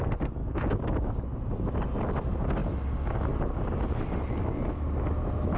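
Wind buffeting the microphone in uneven gusts, with a heavy low rumble.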